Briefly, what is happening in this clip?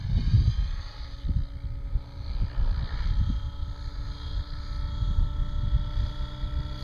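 Electric radio-controlled 3D helicopter (Mikado Logo 600 SE) flying aerobatics: the motor and rotor-blade whine rises and falls in pitch as the model manoeuvres.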